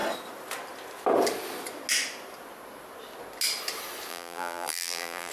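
Wooden matches struck against the box three times, each giving a sharp scrape and brief flare, after a single knock about a second in.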